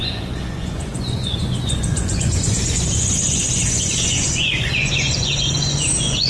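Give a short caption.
Songbirds chirping and singing in bouts of quick, high, twittering notes, with short lulls between the bouts.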